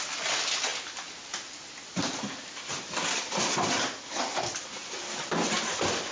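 Packing being handled: a coil of corrugated plastic hose is set down and a cardboard box is pulled at, giving irregular scrapes, rustles and light knocks, loudest near the end.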